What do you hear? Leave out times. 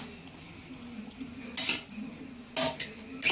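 A ladle scraping and knocking against a large metal pot as fried rice is tossed and mixed.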